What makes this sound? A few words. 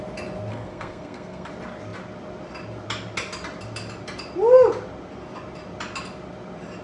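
dishes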